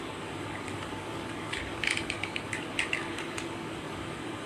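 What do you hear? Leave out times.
Plastic suction-cup phone holder mount being pressed down onto a glass tabletop.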